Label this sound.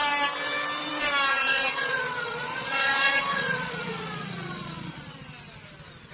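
electric planer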